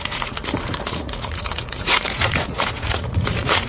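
Foil wrapper of a trading-card pack being torn open and crinkled by hands: an irregular run of crackles and rustles.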